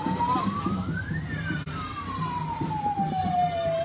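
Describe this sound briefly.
A vehicle siren wails slowly.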